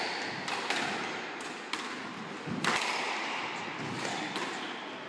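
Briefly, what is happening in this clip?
A squash rally: the ball cracking off rackets and the court walls in irregular sharp hits, each ringing on in the court's echo, with short squeaks of court shoes on the wooden floor.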